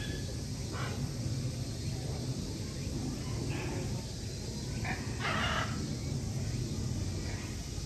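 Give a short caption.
Great green macaw giving a few short, rough calls.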